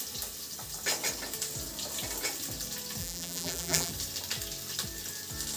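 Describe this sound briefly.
Chopped vegetables sizzling as they fry in hot oil in an aluminium pressure cooker.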